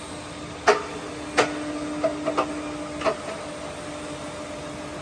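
Hwacheon HMV-1100 vertical milling machine's feed drive running with a steady hum while the feed-rate selector is shifted to a faster feed: a string of sharp clicks and clunks between about a half and three seconds in, then the hum alone.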